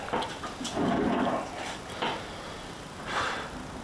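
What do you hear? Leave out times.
Effortful breathing and strained breaths from a lifter grinding through a heavy 255 lb barbell bench press, in several short hissy bursts.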